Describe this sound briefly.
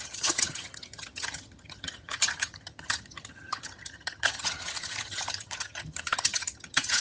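A foil trading-card pack wrapper being torn open and crinkled by hand.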